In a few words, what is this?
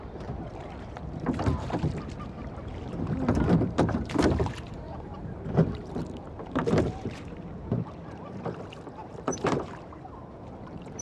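oars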